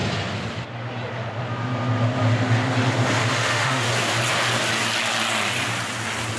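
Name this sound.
racing truck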